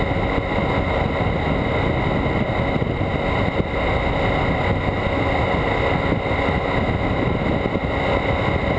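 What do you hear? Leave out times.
Motorcycle cruising steadily at road speed: its engine running under a loud, even rush of wind and road noise.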